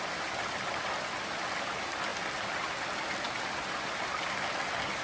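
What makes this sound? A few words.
rain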